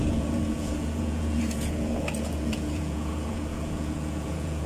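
A steady low mechanical hum runs throughout, with a sharp click right at the start and a couple of light ticks about two seconds in as the parts of a dismantled mixer-grinder motor (armature, end bracket) are handled.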